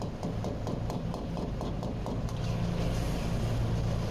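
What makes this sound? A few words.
spatula on wok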